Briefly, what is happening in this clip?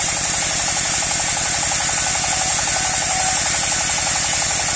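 Engine-driven portable bandsaw sawmill running steadily, a low engine hum under a high hiss.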